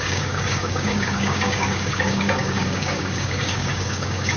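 A spoon stirring milky béchamel sauce in a metal pan on a gas burner: steady liquid swishing with faint scrapes against the pan, over a low hiss.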